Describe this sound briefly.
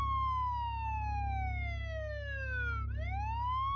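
Ambulance siren wailing.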